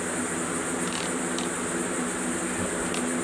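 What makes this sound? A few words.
fan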